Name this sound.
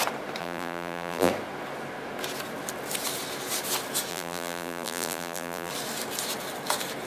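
packing wrap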